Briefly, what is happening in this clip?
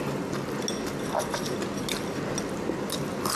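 Close-miked crunchy chewing and biting of fried dried fish (tuyo): irregular crisp crackles and clicks, with soft mouth sounds between.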